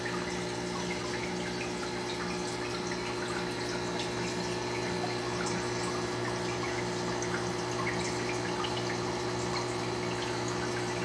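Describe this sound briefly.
Aquarium water bubbling and trickling from the filter and air bubbles, with a steady hum underneath.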